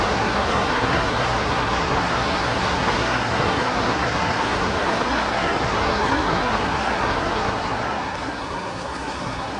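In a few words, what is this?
rain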